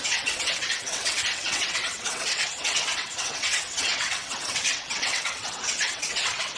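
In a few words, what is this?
loom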